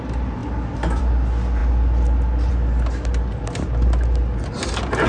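Light clicks and rattles of plastic and metal as a car radiator and its mounting brackets are handled and worked loose by hand, over a steady low hum.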